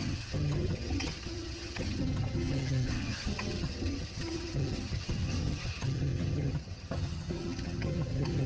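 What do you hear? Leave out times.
Sliced onions sizzling in olive oil in a metal wok, stirred with a wooden spatula that scrapes and taps against the pan now and then. A low tune of held notes plays underneath.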